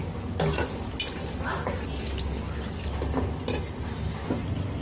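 Wooden spoon stirring boiled potato cubes and gravy in a steel pot. A few short knocks and scrapes against the pot and its glass lid are heard.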